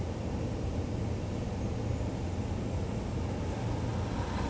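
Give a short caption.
Car driving through city streets: a steady low rumble of engine and road noise.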